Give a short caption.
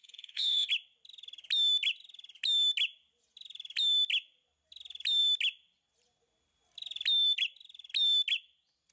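Ashy tailorbird (prenjak kepala merah) calling.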